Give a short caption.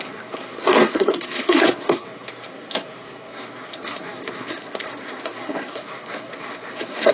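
Hands routing cables through a steel PC case.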